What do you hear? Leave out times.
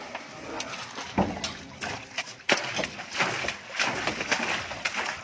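Water splashing and sloshing in a banana washing tank as bunches of green bananas are dropped in and moved about, with irregular knocks and thuds from the handling.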